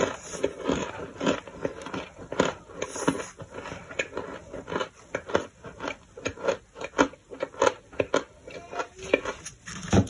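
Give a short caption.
Chunks of toasted starch crunching and squeaking, a rapid, irregular run of short crunches.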